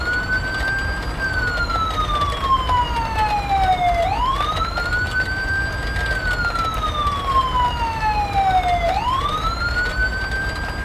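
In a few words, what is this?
siren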